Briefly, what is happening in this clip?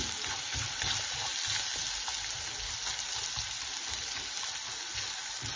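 Onions and ground soaked toor dal sizzling gently in oil in a non-stick frying pan over low heat, with a spatula scraping and knocking against the pan as it is stirred.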